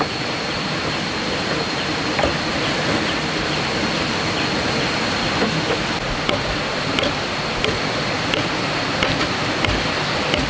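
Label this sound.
machete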